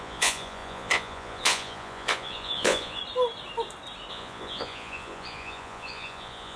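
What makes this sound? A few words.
coconut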